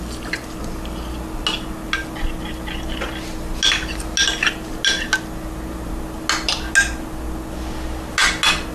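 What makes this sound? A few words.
spoon and bowl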